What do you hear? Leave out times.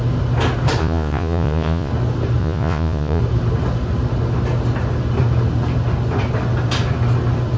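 LG DLE7300WE electric sensor dryer running with a load of bed linens tumbling in the drum: a steady low hum with irregular light ticks and taps as the laundry falls.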